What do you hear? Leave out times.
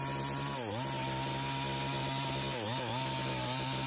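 Small two-stroke New Paxton chainsaw running with its chain mostly off the wood.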